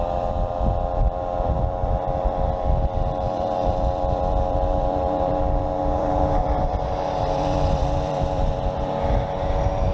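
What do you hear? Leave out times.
Small two-stroke moped engine running at a steady cruising speed, with wind buffeting the microphone.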